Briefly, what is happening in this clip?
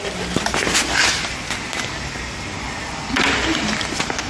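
Handling sounds of vinyl wrap film being worked and trimmed by hand along car trim: scattered light clicks, taps and rustles.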